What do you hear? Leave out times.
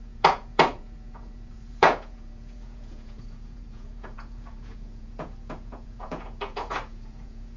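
Mallet blows on a wooden bed frame.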